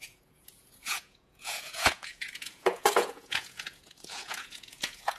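Micro SD card retail packaging being cut and torn open along its marked line: a run of irregular crackling tears and clicks, sparse at first and denser from about a second in.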